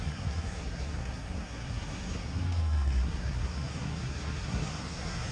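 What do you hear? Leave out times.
Wind buffeting the microphone over the low rumble and tyre hiss of an SUV rolling slowly by on the wet road.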